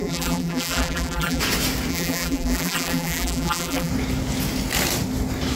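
Metal spoon digging into and scooping the flesh of a halved watermelon: a few faint, scattered scrapes.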